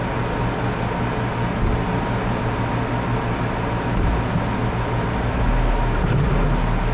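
Steady low fan hum, with three faint single clicks spaced a couple of seconds apart. The last click, near the end, is the Restore button being clicked.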